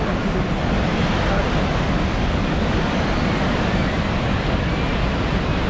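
Bridal Veil Falls at Niagara, its falling water and spray making a loud, steady rush with no let-up.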